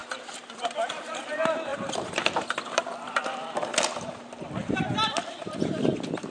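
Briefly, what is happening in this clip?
Ball hockey play: sticks clacking against the ball and the hard rink floor in scattered sharp hits.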